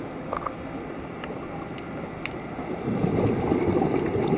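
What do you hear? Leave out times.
Scuba diver's regulator breathing underwater.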